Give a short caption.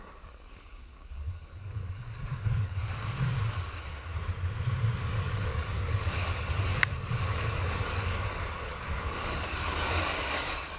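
Wind buffeting the microphone during a fast descent down a groomed ski piste, over the hiss and scrape of snow sliding underfoot.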